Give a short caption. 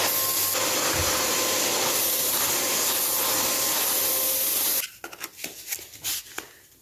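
Kiwi 4105 electric vacuum cleaner running as its head moves over a rug.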